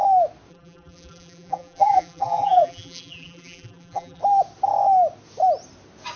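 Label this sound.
dove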